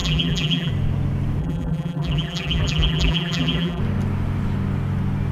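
A songbird sings two short phrases of rapid chirps, the first ending about a second in and the second about two seconds later. Underneath runs the steady hum of a distant lawn mower engine.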